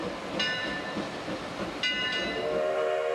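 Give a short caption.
Steam locomotive sounds.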